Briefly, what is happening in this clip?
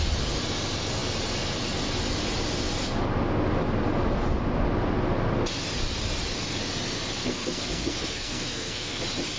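Pneumatic undercoating spray gun atomising Fluid Film oil rust-proofer with a loud, steady hiss of compressed air and spray.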